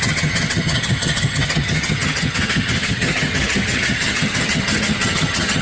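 Homemade single-cylinder vertical steam engine running under steam with rapid, even exhaust chuffs over a steady steam hiss, belt-driving a 12-volt alternator. It is running on low boiler pressure of about 25 to 30 pounds.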